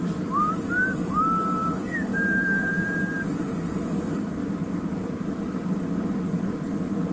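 Steady low rushing of the forge burner, with a short whistled phrase about a half to three and a half seconds in: a few quick rising notes, then one note held for about a second.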